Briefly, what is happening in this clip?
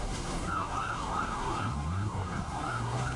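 Emergency vehicle sirens.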